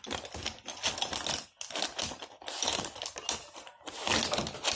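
Irregular clicking and clattering of small hard plastic objects, coloring markers and pens being rummaged through on a tabletop. The clatter comes in quick clusters, loudest near the end.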